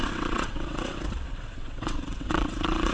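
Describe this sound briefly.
Kawasaki KX450 dirt bike's single-cylinder four-stroke engine running under throttle, rising and falling as the rider accelerates and eases off on the trail. Clatter and rattling from the bike over rough ground comes through.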